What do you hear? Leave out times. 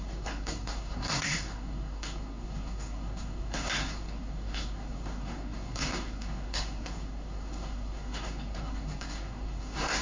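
Plastic terminal covers snapped by hand onto the cell terminals of a LiFePO4 battery pack.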